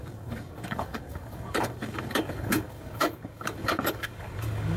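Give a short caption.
Car air filter housing being closed by hand: a quick run of sharp clicks and rattles from the plastic lid and its metal latch clips, over a low hum.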